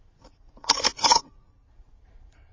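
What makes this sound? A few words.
air rifle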